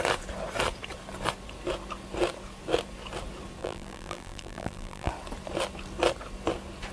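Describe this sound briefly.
Close-miked eating sounds: steady chewing punctuated by loud crunchy bites.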